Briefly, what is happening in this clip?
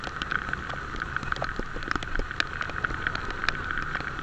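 A vehicle on the move in the rain: a steady running hum with many irregular sharp ticks, like raindrops striking close to the microphone.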